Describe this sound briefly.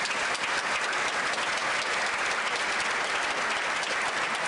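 Concert hall audience applauding at the close of an orchestral and choral performance.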